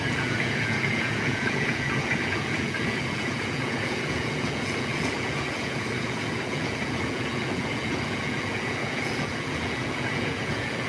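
Loaded aggregate hopper wagons of a freight train rolling past, a steady rumble of wagon wheels on the rails.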